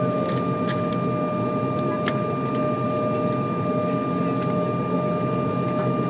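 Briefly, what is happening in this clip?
Steady machine drone heard inside an airliner cabin on the ground, with a constant whine held at one pitch and a fainter higher overtone above it.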